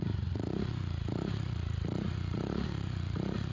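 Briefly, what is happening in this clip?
Yamaha Aerox 155 scooter's single-cylinder engine idling through an aftermarket TRC Power Pipe exhaust, whose large outlet makes it somewhat loud.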